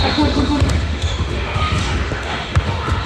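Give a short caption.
Basketball game in a gym: a ball bouncing on the hardwood court, with players and spectators calling out.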